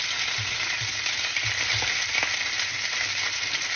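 Italian pork sausages sizzling steadily in a stainless steel skillet, frying in a little leftover oil from a batch of fries, with occasional small pops.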